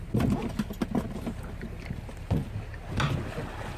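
A handful of sharp knocks and taps, the loudest about a third of a second in and others near the end, over a steady low rumble.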